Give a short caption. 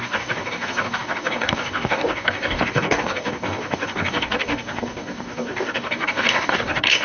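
Airedale terrier panting close up.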